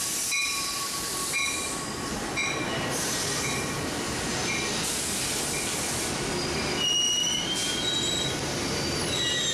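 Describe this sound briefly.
Metra Electric bilevel electric train arriving at the platform, getting louder as it comes in.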